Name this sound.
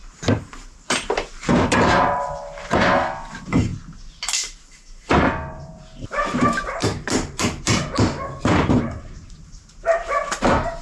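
hammering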